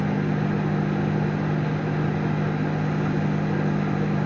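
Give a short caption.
Samsung microwave oven running with a steady low hum.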